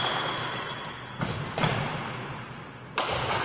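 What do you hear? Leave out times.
Badminton rally.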